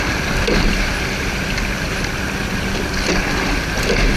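Eight-oared rowing shell under way: a steady wash of water along the hull, with a few short, sharp knocks and splashes from the oars working in the water and oarlocks.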